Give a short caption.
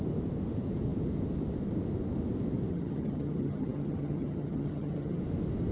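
Ocean surf breaking on a sandy beach, heard as a steady low rumble with no separate wave crashes standing out.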